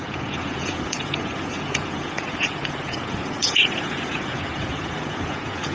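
A plastic spatula scraping black pressed eyeshadow out of its compact, with a few small crackling clicks, then a louder sticky, crackly squish about three and a half seconds in as it is pressed into clear slime in a glass dish. A steady hiss and low hum sit underneath.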